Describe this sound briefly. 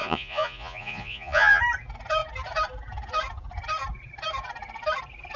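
Chickens calling.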